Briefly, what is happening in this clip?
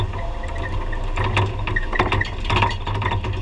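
Excavator's diesel engine running under load with a steady hydraulic whine, heard from inside the cab.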